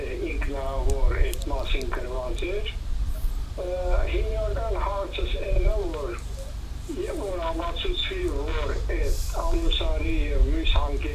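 A caller's voice speaking over a telephone line into the broadcast, with a steady low hum underneath.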